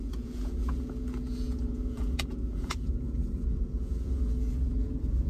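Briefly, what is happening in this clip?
A car getting under way.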